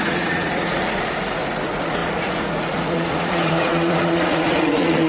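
Forklift running with a steady engine hum that grows louder about two-thirds of the way through.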